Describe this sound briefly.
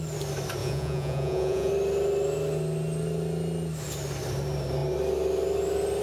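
N14 Cummins diesel in a 2003 Kenworth W900L, heard from inside the cab, pulling up through the gears of a 13-speed transmission. The turbo whistle rises in pitch as the engine pulls in each gear and falls sharply at each of about seven shifts. Each gear is held a little longer than the last.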